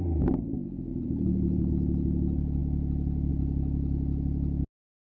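BMW 240i's turbocharged straight-six through an M2 exhaust, coming down from a rev with one sharp pop about half a second in, then settling into a steady idle. The sound cuts off suddenly about a second before the end.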